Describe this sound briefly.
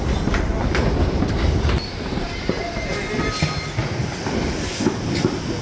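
Subway train running along elevated tracks.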